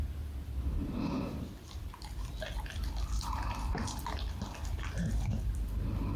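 Staffordshire Bull Terrier faintly chewing and biting raw steak taken from a hand, a scatter of small mouth clicks and smacks.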